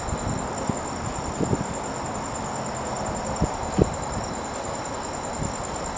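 Crickets trilling in a steady, high, pulsing chorus, with scattered soft low thumps.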